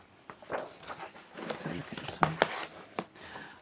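Paper pages of a paperback colouring book being turned and handled: a run of rustles and crackles, with two sharp paper snaps about halfway through.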